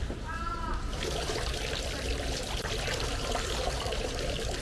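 Water pouring from the spouts of a shrine's bronze temizuya purification basin and splashing over hands rinsed under it, running steadily from about a second in.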